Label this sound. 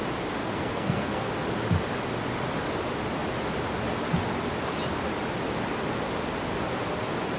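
river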